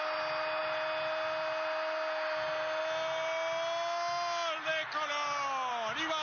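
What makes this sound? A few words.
commentator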